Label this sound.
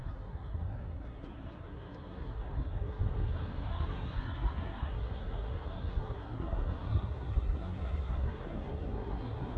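jet engine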